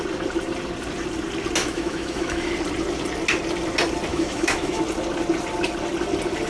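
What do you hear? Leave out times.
A pot of cabbage and meat simmering in liquid on the stove.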